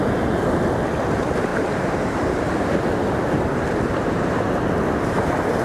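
Sea surf breaking and washing up a sandy beach: a steady, even rushing, with wind buffeting the microphone.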